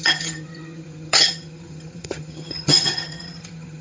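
Glass bowl clinking against a metal pot and utensil as sugar is tapped out of it into a pot of water: a few sharp clinks that ring briefly, the loudest about a second and a half and three seconds in, over a steady low hum.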